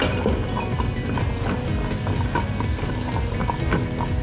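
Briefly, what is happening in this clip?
Diced onion, celery and carrots frying gently in butter and oil in an Instant Pot's stainless steel inner pot on sauté, stirred with a spoon.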